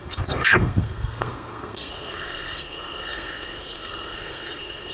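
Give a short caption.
Small songbirds calling.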